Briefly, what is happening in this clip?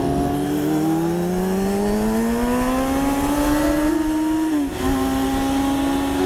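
Sport motorcycle engine accelerating.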